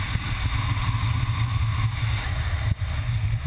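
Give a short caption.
Wind rushing over an action camera's microphone during a tandem parachute descent under an open canopy: a steady, loud, low rumble of buffeting air.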